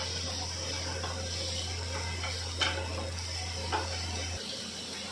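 Wooden spatula stirring and tapping in a nonstick frying pan while an onion, ginger, garlic and green-chilli paste is sautéed in oil, giving a few light clicks over a faint steady hum.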